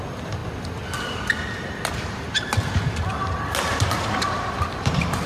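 Badminton rally: a quick series of sharp racket strikes on the shuttlecock, about two a second from around a second in. Short squeaks of court shoes on the floor run between the hits.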